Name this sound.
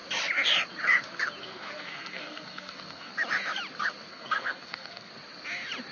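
white stork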